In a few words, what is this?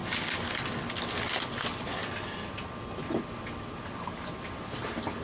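aluminium foil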